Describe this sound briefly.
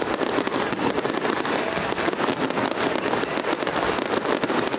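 Dense fireworks barrage.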